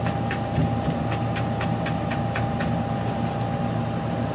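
Kitchen knife slicing green chillies on a wooden cutting board: quick, even taps of the blade on the board, about four a second, fading out about three seconds in. A steady hum runs underneath.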